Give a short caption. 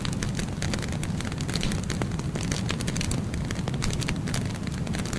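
Wood logs burning in a fireplace, crackling with irregular sharp pops over a soft steady low rumble.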